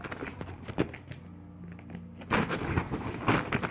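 Plastic tarp and fabric play tunnel crinkling and rustling under Pomeranian puppies' scrambling paws, in quick crackles, with a short lull in the middle and a denser burst of crackling after it.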